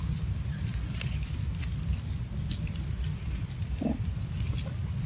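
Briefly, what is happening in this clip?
Macaques biting and chewing small fruits: scattered short crunching clicks over a steady low rumble.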